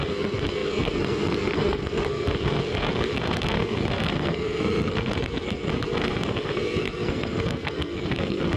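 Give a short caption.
Motorcycle engine running at a steady cruising speed, its drone drifting slightly up and down in pitch, under heavy wind rush buffeting the microphone.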